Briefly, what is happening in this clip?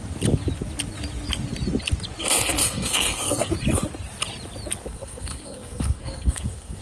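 Chickens clucking.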